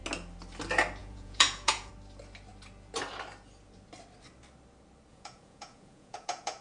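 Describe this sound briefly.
Kitchen clatter at a gas stove: light knocks and clinks of an enamel saucepan and a wooden spoon.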